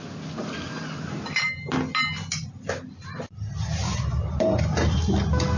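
Metal dishware clinking: several short ringing clinks in quick succession, then a stainless steel plate set down as a lid over a bowl with one louder knock about three-quarters of the way in, over a low steady hum.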